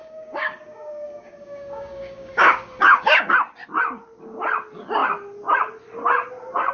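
An alarm siren sounding as one steady tone that slowly falls and then rises in pitch, while small Yorkshire terriers bark over it. The barking is sparse at first, then comes in a quick burst about two and a half seconds in and keeps on at about two or three barks a second.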